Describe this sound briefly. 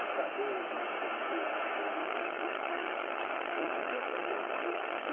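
Icom IC-R71E communications receiver tuned to 4885 kHz shortwave, playing a weak broadcast signal from Rádio Clube do Pará: a voice faintly heard through steady hiss and static, with everything above about 4 kHz cut off.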